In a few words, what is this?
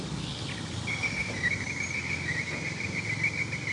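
insect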